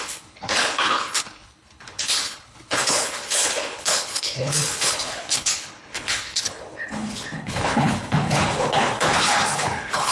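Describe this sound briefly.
Irregular clinks, rattles and rustling as metal dryer-vent parts are handled and pulled out of a cardboard box.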